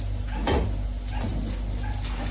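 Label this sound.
knock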